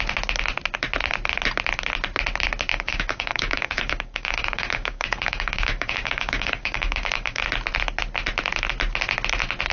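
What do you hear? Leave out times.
Fast, continuous typing on an Epomaker V75 Plus gasket-mount mechanical keyboard with a PC plate, full foam, HMX Wave switches and GMK Hamong keycaps, wired to a wireless dongle. A dense, steady stream of key clacks with only a few brief pauses.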